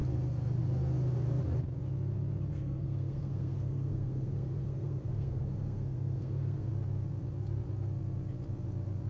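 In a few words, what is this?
UTV engine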